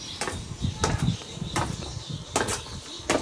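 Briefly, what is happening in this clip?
Footsteps walking down paved steps.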